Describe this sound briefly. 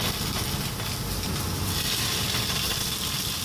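Plaice fillets sizzling in a hot frying pan, laid in skin side down.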